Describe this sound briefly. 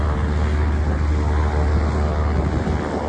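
Light airplane's piston engine and propeller running with a steady drone.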